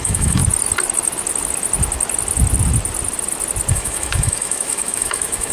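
Insects chirring steadily in the fields, a continuous high-pitched pulsing trill. Low uneven rumbles on the microphone and a few faint sharp clicks come and go over it.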